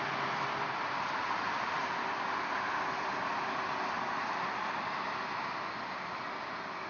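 Jet engines of a Boeing 757: a steady broad roar that slowly fades over the last two seconds.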